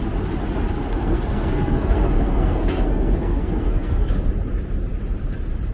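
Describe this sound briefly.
A train passing below.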